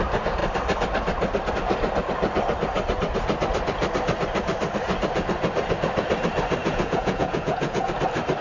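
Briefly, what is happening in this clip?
LNER B12 4-6-0 steam locomotive No. 8572 hauling a train of carriages past, its exhaust chuffing and the carriage wheels clacking over the rail joints.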